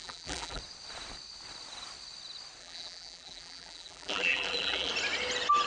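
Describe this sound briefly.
Crickets chirping steadily in a quiet night ambience, with a few faint ticks.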